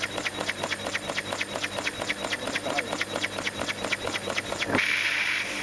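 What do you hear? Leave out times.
Acrylic single-cylinder compressed-air engine running fast, its rapid exhaust pulses making a dense, even chatter.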